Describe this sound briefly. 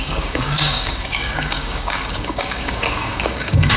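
A person chewing a mouthful of stir-fried pork and vegetables: soft mouth and chewing sounds with scattered short, sharp clicks.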